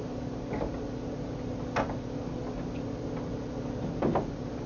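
Short plastic clicks and knocks as printheads are pressed into the carriage of an HP Latex 110 printer: a sharp click about two seconds in, a double click a little after four seconds and a louder knock at the very end, over a steady low hum.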